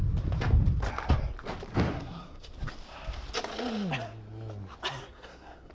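A man's drawn-out pained groan, falling in pitch about three and a half seconds in, from the burn of very hot sauce. Before it come shuffling and knocking noises of people moving about.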